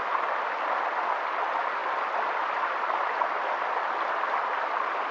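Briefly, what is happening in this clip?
Shallow rocky stream flowing over stones and a small cascade, a steady, even splashing of water with no breaks.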